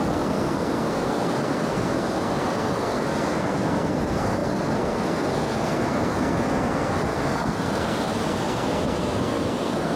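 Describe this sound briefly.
Black Sea surf: small waves breaking and washing up over a flat sandy beach in a continuous rush of water and foam, swelling a little as each wave runs in.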